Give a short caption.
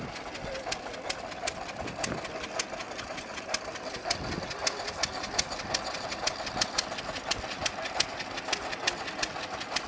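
Small Dorman stationary engine running steadily, with a quick, even knocking beat.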